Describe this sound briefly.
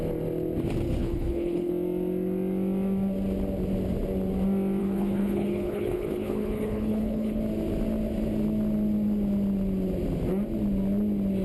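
Toyota AE86's engine running hard at high revs from inside the cabin on track, its pitch rising and falling with throttle and gear changes.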